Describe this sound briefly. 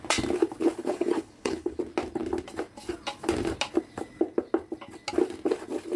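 A spatula scraping and clattering against a large stainless steel bowl while stirring whole wheat flour to break up its lumps. It goes in bouts of quick strokes with brief pauses between them.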